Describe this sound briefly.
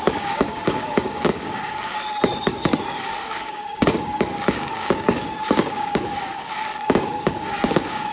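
Fireworks display.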